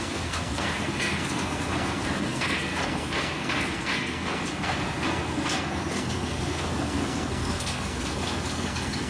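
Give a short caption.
Eddy current separator running with crushed glass cullet clattering through it, many sharp clinks and rattles of glass pieces over a steady machine hum. The machine is sorting aluminium pieces out of the glass.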